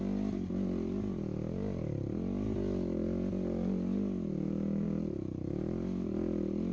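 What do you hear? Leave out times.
Dirt bike engine revving up and down with constant throttle changes while riding a rough trail, with a few brief throttle-offs.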